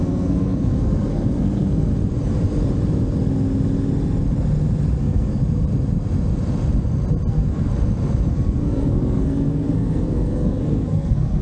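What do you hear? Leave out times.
Motorcycle engine running while riding.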